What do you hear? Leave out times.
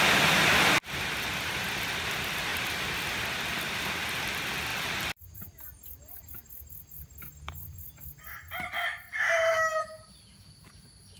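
Scattered clicks and pops.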